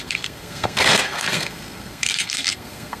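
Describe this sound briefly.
Plastic bag of seed beads crinkling and beads clicking as fingers pick them out and drop them into a card, in short separate bursts.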